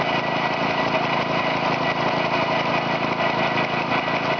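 Small Briggs & Stratton lawnmower engine, converted into a homemade air compressor, running steadily at a constant speed as it builds pressure to about 60 psi.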